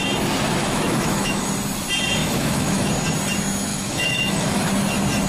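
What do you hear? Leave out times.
CNC engraving and milling machine running.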